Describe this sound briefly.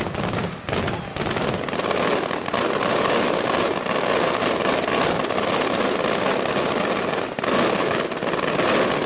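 Traditional Maltese daytime fireworks: aerial shells bursting in a rapid, continuous barrage of bangs and cracks.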